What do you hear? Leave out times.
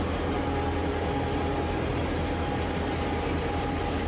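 CC202-class diesel-electric locomotives running with a steady, even low engine drone that holds unchanged throughout.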